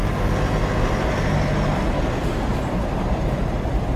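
Steady engine and tyre rumble heard inside the cabin of a patrol car driving along a dirt road.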